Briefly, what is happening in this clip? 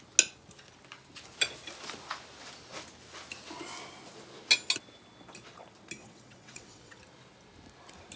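Scattered light clinks and knocks of small hard objects being handled.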